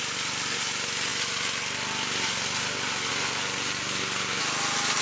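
Petrol walk-behind lawn mower running steadily under load as it cuts through tall, thick grass.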